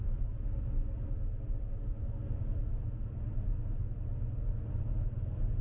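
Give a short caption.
Engine and road rumble of a moving express coach, heard from inside the passenger cabin.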